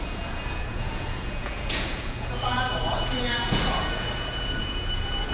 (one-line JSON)
{"title": "武廟市場, Lingya Dist., Kaohsiung City - seafood market", "date": "2018-03-30 11:05:00", "description": "seafood market, Preparing pre-business market", "latitude": "22.63", "longitude": "120.33", "altitude": "15", "timezone": "Asia/Taipei"}